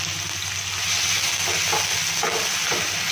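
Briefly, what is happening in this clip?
Chopped onions sizzling in hot mustard oil in a kadhai.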